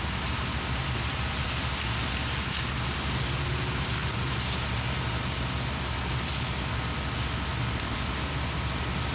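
Steady downtown street traffic noise: a low rumble of passing vehicles, with a few short clicks, the sharpest about two and a half seconds in.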